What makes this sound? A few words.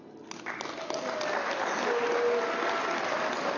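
applause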